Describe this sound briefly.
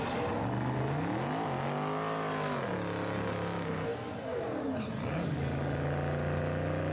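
Drag-race car engine running steadily at a loud idle.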